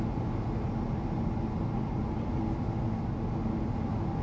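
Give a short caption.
General Electric GE90 turbofan on a Boeing 777-300ER, heard inside the cabin by the wing: a loud, steady engine drone over a rush of air, with a few faint steady tones and no change in pitch or level.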